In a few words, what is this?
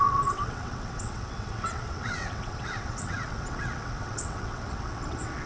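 whistling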